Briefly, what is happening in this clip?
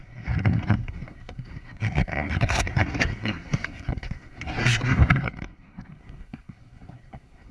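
Handling noise on the camera's microphone: repeated knocks, scrapes and a low rumble as the action camera is carried and moved about.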